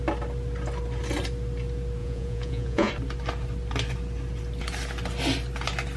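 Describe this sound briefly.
Small clicks and taps of things handled on a kitchen counter.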